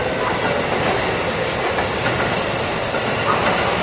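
JR West 223 series electric train rolling into the station: a steady noise of steel wheels on the rails and running gear, with no single louder event.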